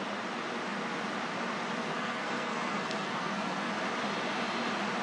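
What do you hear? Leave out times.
Electric limited express train running at a station platform.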